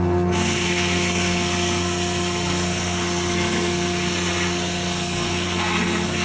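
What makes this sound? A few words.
sawmill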